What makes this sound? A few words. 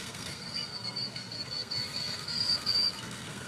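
steam train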